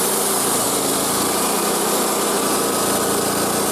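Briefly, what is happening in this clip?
Wood-Mizer portable band sawmill running steadily under power feed, its engine working and the band blade cutting through a white pine log.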